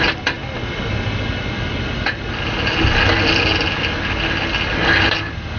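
A Jeep engine idling steadily, with a few sharp clicks and knocks and a short rustle near the end.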